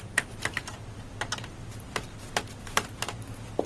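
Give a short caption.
Plastic snap clips of a Sony Vaio laptop's bottom case clicking loose as the case is pried off. The screws are already loosened. A faint, irregular series of many small clicks.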